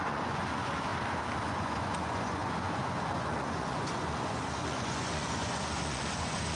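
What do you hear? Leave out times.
Outdoor traffic: cars passing by in several swells of tyre and engine noise.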